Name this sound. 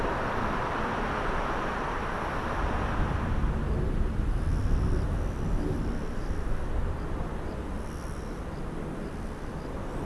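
jet airliner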